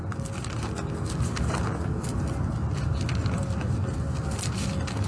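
Thin Bible pages rustling faintly as they are turned, over a steady low outdoor rumble.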